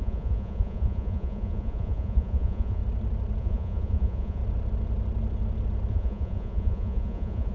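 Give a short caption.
Heavy truck's diesel engine idling steadily, heard inside the cab.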